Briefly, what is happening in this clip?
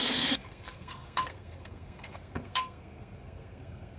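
Power drill turning a scissor jack's screw in long steady runs, its pitch sagging slightly as it takes the car's weight.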